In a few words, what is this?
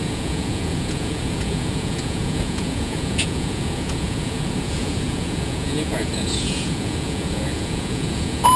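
cockpit alarm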